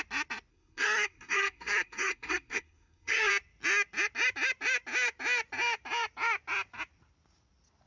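Reyoka duck call blown by mouth, giving a series of sharp duck quacks. One longer drawn-out quack comes about three seconds in, then a quick even run of about a dozen quacks, roughly four a second. The calling stops about a second before the end.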